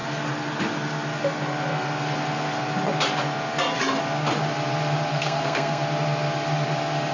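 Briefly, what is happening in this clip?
Steady mechanical hum of kitchen equipment, with scattered clinks and knocks of metal pots and utensils being handled.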